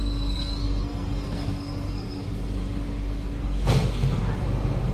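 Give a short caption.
Inside a C151B metro train car as it comes to a stop at a platform: a steady electrical hum and low rumble.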